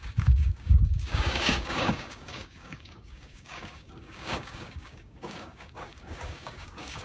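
Short rasping scrapes and rubs of clothing, a knee pad and rubber climbing shoes against granite as a climber shifts position while wedged in a gap between boulders. Several scrapes come close together in the first two seconds, with another about four and a half seconds in.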